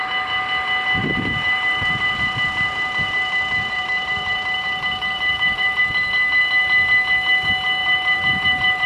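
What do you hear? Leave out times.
Level crossing warning bells ringing in a rapid, steady repeating pattern.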